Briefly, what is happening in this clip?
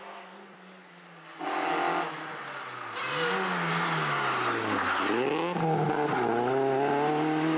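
Opel Kadett GSi rally car's four-cylinder engine at full throttle, its pitch climbing and dropping again and again through gear changes and lifts.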